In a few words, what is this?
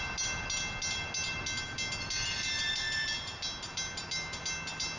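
crossing bell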